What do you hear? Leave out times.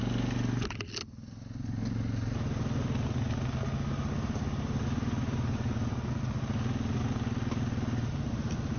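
ATV engine running steadily while the quad is ridden along a bumpy trail, heard from the rider's seat.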